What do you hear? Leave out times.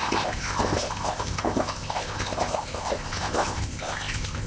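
Shallow floodwater splashing and sloshing as a man wades through it and handles a mesh trap net.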